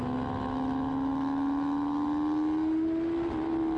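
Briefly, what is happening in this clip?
Honda CBR650R's inline-four engine heard from the rider's seat.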